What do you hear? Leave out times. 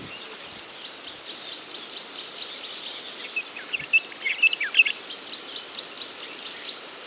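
Birds chirping and calling on and off over quiet bush ambience.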